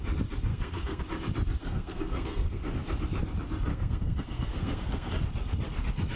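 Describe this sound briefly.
Hunslet 0-6-0 tank engine steam locomotive approaching and passing with its train.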